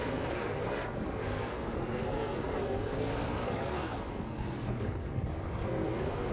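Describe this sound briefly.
Super Late Model dirt race car's V8 engine at racing speed, heard from inside the cockpit. Its pitch rises and falls as the throttle comes on and off through the turns.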